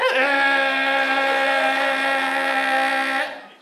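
A ventriloquist's voice singing a warm-up note for his volunteer, rising briefly and then held on one steady pitch for about three seconds before breaking off. It sounds like a ship's horn.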